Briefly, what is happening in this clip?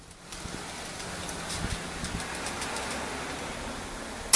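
A knife chopping yellow squash against the bottom of a stainless-steel pan.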